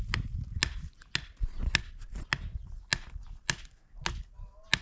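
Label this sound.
tool strikes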